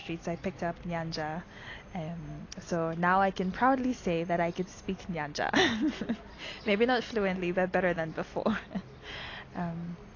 Arcades, Cnr Great East Road, Lusaka, Zambia - Grace Kubikisha tells her story as a Zambian woman
I met with Grace Kubikisha to interview her about participating in and contributing to the WikiWomenZambia project. here’s the very beginning of our conversation in which Grace pictures for us very eloquently aspects of life for women in urban Zambia... Grace herself is now partnering with her mum in business after studying and working abroad for quite a number of years…
the entire interview with Grace Kubikisha can be found here: